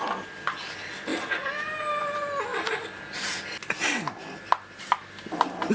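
A cat meowing: one long, drawn-out meow held at a steady pitch about two seconds in, then a few shorter meows that fall in pitch, among scattered clicks and knocks.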